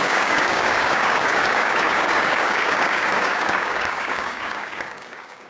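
Audience applauding, a dense patter of many hands clapping that fades out over the last two seconds.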